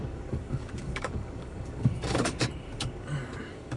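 Scattered clicks and a brief cluster of rattling heard from inside a stopped car's cabin, over a steady low hum.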